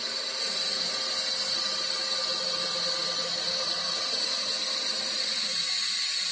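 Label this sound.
TIG welder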